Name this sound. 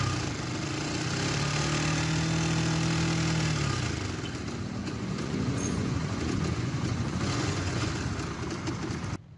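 motorcycle engine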